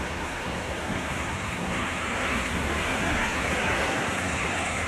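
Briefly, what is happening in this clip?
Sea surf washing against rocks below a cliff.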